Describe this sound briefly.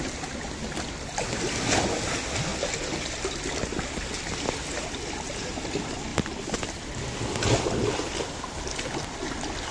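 Calm sea water lapping and trickling against shore rocks, with scattered small splashes and a few gentle swells.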